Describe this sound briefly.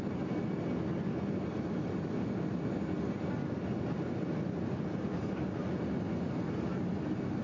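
Cabin noise inside a Boeing 767-400ER as it taxis: a steady rumble from the jet engines and airframe, with a faint high whine held at one pitch.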